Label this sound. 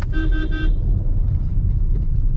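car horn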